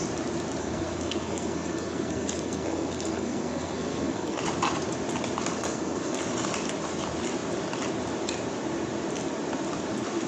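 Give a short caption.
Steady hum of a noisy air conditioner, with scattered small clicks and crinkles as a plastic ketchup sachet and a paper takeaway bag are handled.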